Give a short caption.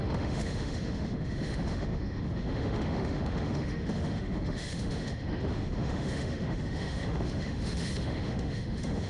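Loud, steady rumble of a vehicle driving along a road, engine and tyre noise mixed with wind buffeting the microphone.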